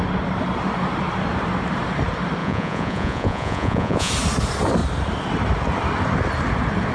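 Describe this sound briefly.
GP38-2 diesel locomotives rolling slowly past, their engines running with a steady low drone.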